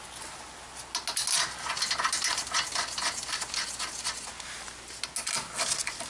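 Rear brake caliper being fitted back over the pads onto its bracket: irregular clusters of light metallic clicks and clinks, about a second in and again near the end.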